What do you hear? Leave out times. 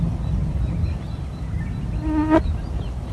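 Outdoor ambience of a low wind rumble on the microphone with faint, scattered bird chirps.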